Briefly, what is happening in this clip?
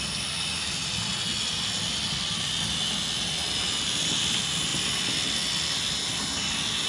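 HO-scale model steam locomotive and its train running on the layout's track: a steady low rumble with a higher hiss.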